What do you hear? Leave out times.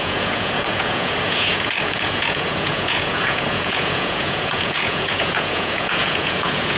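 Scattered short, sharp clicks over a quiet room tone.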